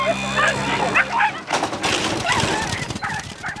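Racing whippets yelping and whining excitedly in the starting traps, a rapid run of short, high, wavering cries as they wait for the race to start.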